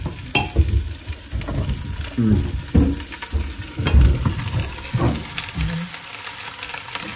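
Cubed pumpkin sizzling as it is tipped from a wooden cutting board into a hot steel pot of butter-sautéed onion, garlic and ginger, with irregular knocks of the pieces and the board against the pot.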